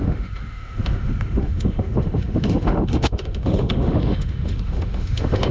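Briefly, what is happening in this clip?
A landing net and a freshly netted fish being handled on a fibreglass boat deck: scattered knocks, clicks and rattles of the net frame and mesh.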